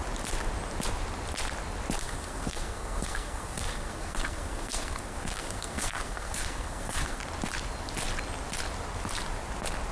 Sentier de la Station, Charleroi, België - Roux Railway Tunnel
Walking through the creepy railway tunnel between Roux and the Canal